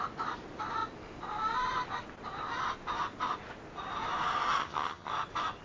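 Chickens clucking in a long, unbroken run of short calls.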